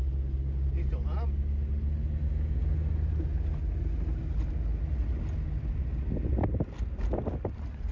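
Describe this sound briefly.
Car engine droning steadily as it drives over desert sand, heard from inside the cabin with a few short knocks and bumps.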